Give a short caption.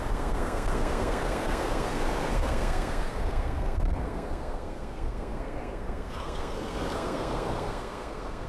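Small ocean waves breaking and washing up a sandy beach.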